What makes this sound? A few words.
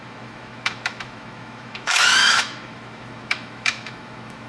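power ratchet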